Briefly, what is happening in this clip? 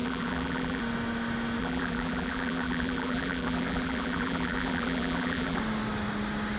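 Electric outrunner motor (D2826-6 2200kv) turning an 8x6 propeller on a Bixler 1.1 foam plane, heard from the onboard camera as a steady whine over rushing air.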